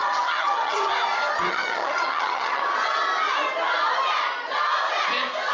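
A crowd of fans shouting and cheering together, many high voices overlapping, with the loudness dipping briefly a couple of times in the second half.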